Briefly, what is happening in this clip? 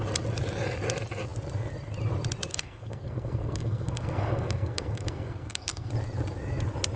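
Wood campfire crackling, with irregular sharp snaps and pops over a steady low rumble.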